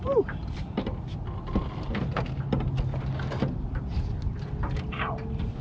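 Scattered knocks and thuds in a small jon boat as a big catfish is hauled aboard and handled on the boat's floor, with a short falling squeak about half a second in.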